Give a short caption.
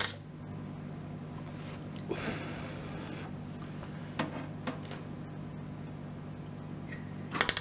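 MIG welder laying heavy tack welds on the steel sill and wheel arch lip.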